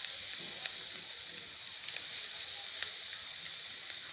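Potato and onion pakoras in gram-flour batter deep-frying in very hot oil: a steady crackling sizzle that swells right at the start as fresh pieces are dropped in.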